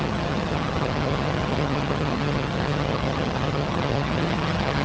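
Steady rush of flowing water, an even hiss and rumble with no change in level.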